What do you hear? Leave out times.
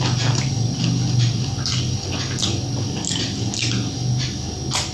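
Close-mouthed eating sounds: wet chewing of soft rice and dal, with many short lip smacks and mouth clicks.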